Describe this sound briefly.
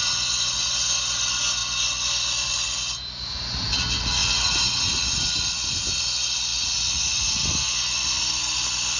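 Large angle grinder with a diamond blade cutting into a precast concrete block.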